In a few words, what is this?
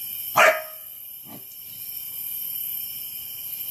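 cicada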